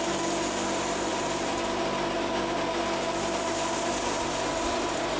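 Evol 500 wood-pellet production line running: a steady machine hum from its electric motors and fans, made of several held tones over a low rumble.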